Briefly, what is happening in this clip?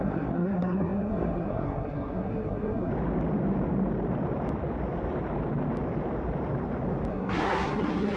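A steady, deep rumbling noise.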